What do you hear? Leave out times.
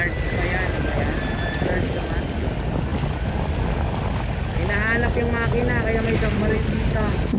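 Steady wind buffeting the microphone in the open air.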